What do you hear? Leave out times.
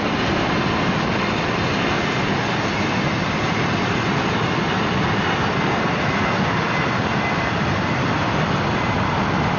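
A train running, a steady, even rumble of wheels and movement with no horn or distinct clicks.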